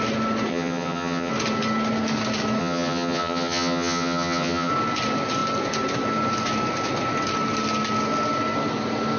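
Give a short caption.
Parkside PLS 2600 B2 electric leaf blower-vacuum running steadily with a high, even motor whine over a lower hum.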